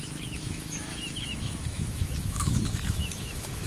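Small birds chirping in many short, high calls, over a low, uneven rumble that swells about two and a half seconds in.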